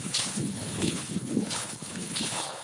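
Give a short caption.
Cross-country skiing on snow.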